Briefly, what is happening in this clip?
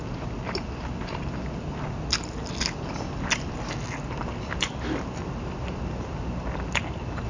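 A person chewing food close to the microphone.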